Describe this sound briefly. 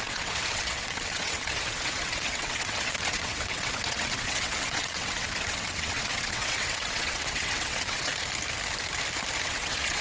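Steady rain falling, a dense patter of drops that keeps an even level throughout.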